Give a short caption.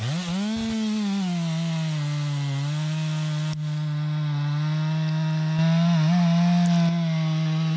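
STIHL gas chainsaw idling.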